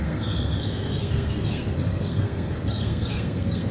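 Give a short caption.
Many birds chirping and twittering without a break.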